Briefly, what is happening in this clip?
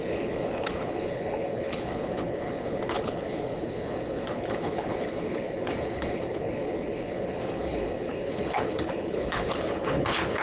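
Sharp clicks and taps of hand tools on a keyboard circuit board as key switches are desoldered.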